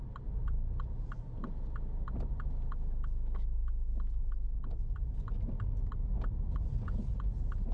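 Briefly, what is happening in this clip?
A car's turn indicator ticking at an even pace, heard from inside the cabin over the low hum of the engine idling with the car stationary.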